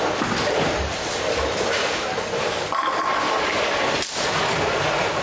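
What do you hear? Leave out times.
Tenpin bowling alley din: balls rolling and pins clattering on many lanes, with a crowd chattering.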